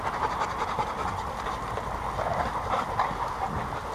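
A pack of dogs panting as they mill about close by, under a steady rushing noise.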